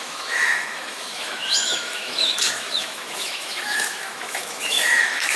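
Small birds chirping in the background, short whistled calls every second or so, over faint clicks and smacks of rice being mixed by hand on a steel plate and chewed.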